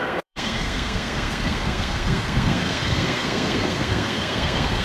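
Jet engines of a taxiing Boeing 777 freighter, a steady rumble with a faint high whine. The sound breaks off for a moment about half a second in.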